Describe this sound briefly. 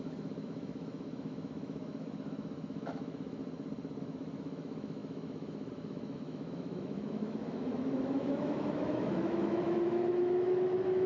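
EP07 electric locomotive starting a passenger train hard from the station.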